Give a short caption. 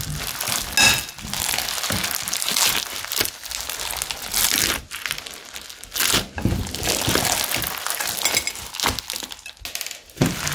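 Foam-bead slime being squeezed and kneaded by hand, crunchy crackling with many sharp pops as the beads are pressed.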